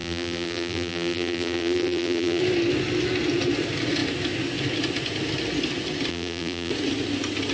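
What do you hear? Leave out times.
N-scale model freight trains running past on the layout: a steady small-motor whir with fine, rapid clicking of the tiny metal wheels on the rails.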